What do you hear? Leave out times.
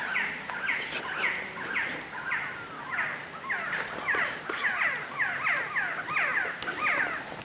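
Resplendent quetzals calling in breeding season.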